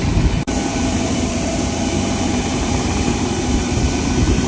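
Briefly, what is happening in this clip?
Steady jet aircraft noise on an airport ramp.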